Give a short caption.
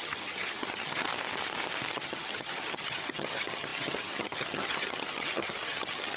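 Heavy rain falling steadily, with a dense patter of drops striking an umbrella.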